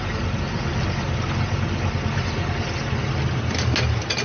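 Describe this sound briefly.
A towboat's engine idling with a steady low rumble.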